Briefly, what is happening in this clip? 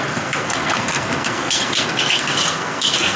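Metal ladle scraping and clanking against a steel wok as noodles are stir-fried, repeated sharp clinks over a steady hum of street traffic.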